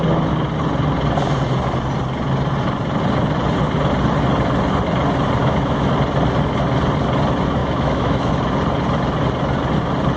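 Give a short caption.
A Scania CN270UB OmniCity city bus heard from on board while it drives.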